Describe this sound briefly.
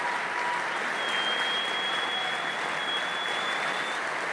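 Audience applauding steadily in an auditorium after a percussion ensemble piece.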